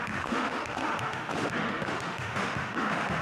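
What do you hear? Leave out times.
Several tap dancers' shoes striking a wooden floor in rapid, dense clicks that overlap with no pause.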